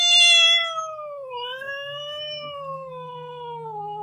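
Domestic cat giving one long, drawn-out meow, loudest in its first second and sliding slowly down in pitch.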